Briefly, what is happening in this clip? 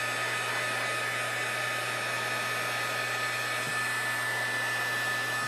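Craft embossing heat gun running steadily, blowing hot air to dry puddled water on watercolour paper: an even rush of air with a thin, high motor whine.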